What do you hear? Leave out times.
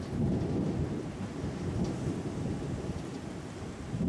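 Thunder rolling during a thunderstorm.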